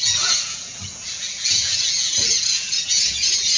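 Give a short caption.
A crowd of parrots calling at once, red-and-green macaws among them: a dense, high-pitched chatter with louder harsh squawks breaking through now and then.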